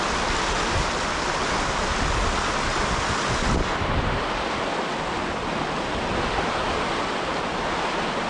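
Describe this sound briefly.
Steady rush of the South Platte River's fast current, running a little high.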